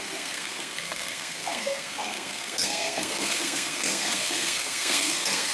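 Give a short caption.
Chopped green vegetables frying in a steel kadhai on a gas stove, stirred with a steel spatula: a steady frying hiss with repeated scrapes and taps of the spatula on the pan.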